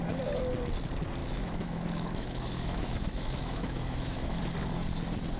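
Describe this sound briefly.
Boat motor running steadily at trolling speed.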